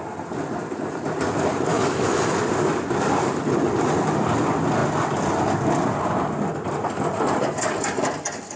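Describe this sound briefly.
A steel V-plow blade on a pickup truck pushing and scraping snow across the pavement up close.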